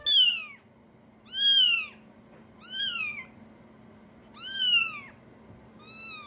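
Very young orange kittens meowing: five high-pitched cries, each rising and then falling in pitch, spaced a second or more apart, the last one fainter.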